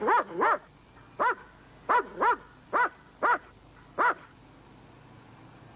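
German Shepherd-type dog barking menacingly: eight short, sharp barks in quick succession, stopping about four and a half seconds in.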